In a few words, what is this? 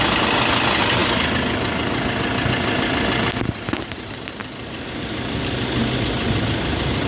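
car engine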